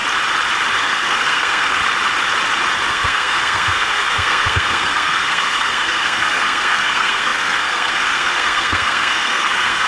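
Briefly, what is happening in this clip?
Steady rushing of river water running through a small riffle.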